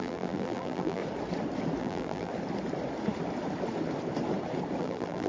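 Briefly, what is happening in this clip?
Shallow creek water rushing and splashing over stones close by, a steady churning flow.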